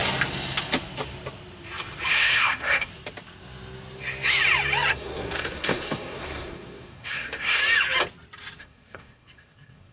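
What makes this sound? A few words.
power drill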